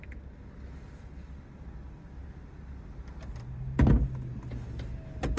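BMW E93 electro-hydraulic retractable hardtop finishing its closing cycle: a steady mechanical hum as the rear deck lowers, one loud clunk about four seconds in as the roof locks, and a few sharper clicks near the end.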